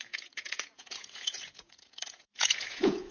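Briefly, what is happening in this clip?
Plastic Lego bricks clicking and rattling: a few sharp clicks.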